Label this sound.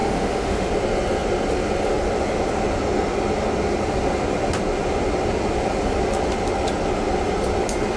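machine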